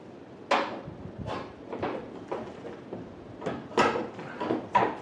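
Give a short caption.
Spare-tire winch of a Ram 1500 being cranked by hand with the jack rod to lower the spare: a run of about ten sharp metallic clanks and clicks at uneven intervals.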